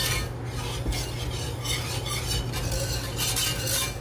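Wire whisk scraping and swishing around a cast iron skillet, whisking broth into a butter-and-flour roux for gravy, in repeated irregular strokes about two a second. A steady low hum runs underneath.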